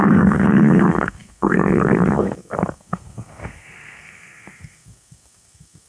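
Empty stomach growling with hunger: two long gurgling rumbles in the first two and a half seconds, then a few short gurgles and a faint, higher gurgle that trails off about five seconds in.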